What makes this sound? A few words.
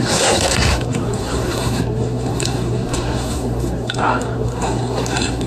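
eating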